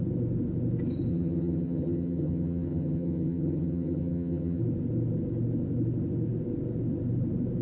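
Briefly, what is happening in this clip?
Car engine idling, heard from inside the car as a steady low hum.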